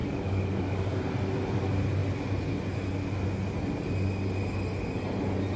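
JR Yamanote Line E235-series electric commuter train running alongside the platform, a steady low hum and rumble with a steady high whine over it.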